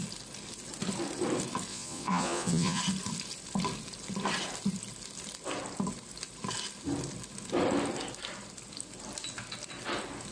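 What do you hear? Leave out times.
Pounded dried anchovies frying in hot oil with tempering seeds in a Noxxa electric pressure cooker's inner pot. The oil sizzles steadily while a wooden spatula stirs and scrapes, knocking against the pot at irregular intervals.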